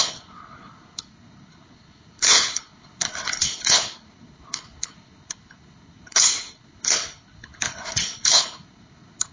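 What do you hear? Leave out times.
FED 5 rangefinder camera body being worked by hand: a string of short sharp clicks and brief ratcheting rasps as the film advance lever is wound, the shutter is fired and the shutter-speed dial is turned.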